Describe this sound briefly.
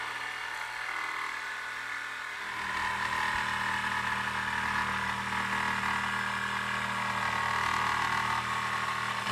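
Makita jigsaw cutting a notch into a cedar tongue-and-groove plank.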